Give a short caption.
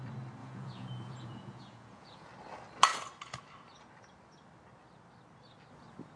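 Softball bat hitting tossed balls in batting practice.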